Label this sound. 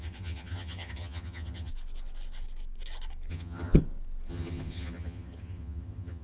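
glue bottle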